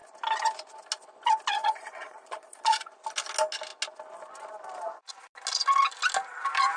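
Stainless-steel kitchen utensils clinking and clattering as they are handled: a string of sharp knocks, each with a short metallic ring, busiest near the end.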